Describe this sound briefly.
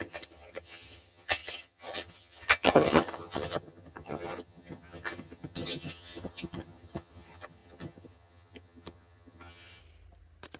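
Irregular clatter of small metal parts and tools being handled, with scrapes and knocks and footsteps.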